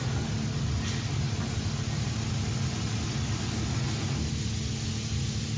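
Brush sanding machine running, its rotating sanding brushes working a round wooden profile fed through by rubber feed rollers: a steady hiss over a low motor hum, with a single click about a second in.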